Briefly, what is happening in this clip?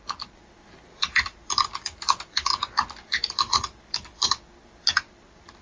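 Typing on a computer keyboard.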